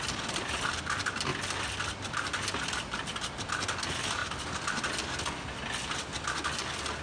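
Moba Forta GT100 egg grader running at its packing lane: a steady low mechanical hum under rapid clicking and clattering, with repeated sharper clacks at irregular intervals.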